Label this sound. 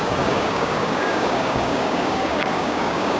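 crowd ambience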